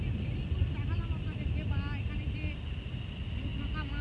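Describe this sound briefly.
Steady low rumble of wind and a motorcycle running at road speed, heard from on board, with a thin high steady tone running through it.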